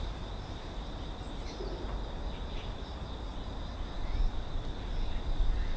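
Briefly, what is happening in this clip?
A steady high insect trill on one pitch, with scattered sharp clicks and knocks from someone moving about close by.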